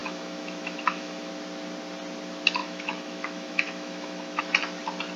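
Computer keyboard keys being pressed, a dozen or so faint, irregularly spaced clicks, over a faint steady hum.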